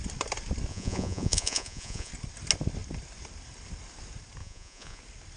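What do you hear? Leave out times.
Mountain bike riding over a dirt trail: a steady low rumble from the tyres rolling.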